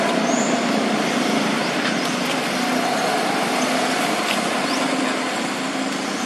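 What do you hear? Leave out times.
Steady outdoor background hum.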